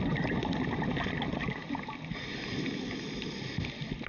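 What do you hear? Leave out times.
Scuba diver breathing through a regulator, heard through a GoPro's underwater housing.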